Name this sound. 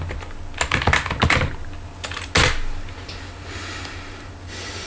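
keyboard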